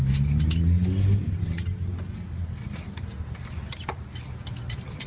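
Metal spatulas clicking and scraping irregularly on the frozen steel plate of an ice cream roll machine as ice cream is chopped. A motor vehicle engine passes, loudest about half a second in and then fading.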